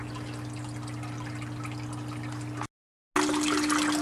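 Water trickling steadily in an aquaponics system over a constant low hum. The audio drops out into dead silence for a moment about three seconds in, then the trickle returns a little louder.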